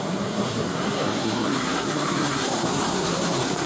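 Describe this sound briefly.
Several racing go-karts' 5 hp Briggs & Stratton Raptor flathead engines running hard in a race, a loud continuous drone whose engine notes rise and fall in pitch as the karts circle and pass.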